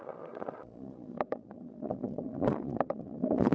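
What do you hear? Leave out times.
Mountain bike riding over rough, bumpy ground.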